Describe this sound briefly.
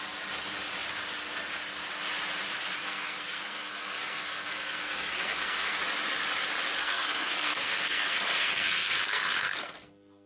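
Lionel 237 O-gauge toy steam locomotive running on three-rail track: motor and gears whirring with wheels rattling over the rails, growing louder as it nears.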